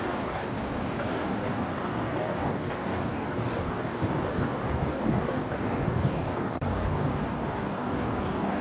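Steady roar of street traffic on a busy multi-lane road, a continuous wash of engine and tyre noise with some wind on the microphone. The sound drops out for an instant about six and a half seconds in.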